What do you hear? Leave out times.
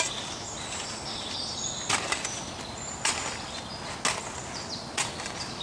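Folding shovel chopping into soil and roots.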